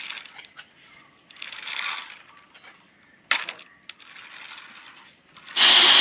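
Angle grinder fitted with a metal-cutting disc, switched on about five and a half seconds in and running steadily at speed with no load. Before that, soft handling noises and one sharp click as the disc is mounted on the grinder.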